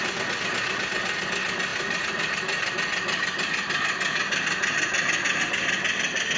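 Horizontal mill steam engine running smoothly on steam, a rapid, even beat over a steady hiss.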